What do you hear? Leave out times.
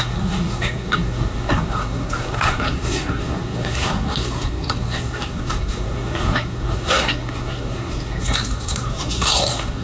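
Chewing and biting into breaded fried fish and fries, with irregular crunches throughout.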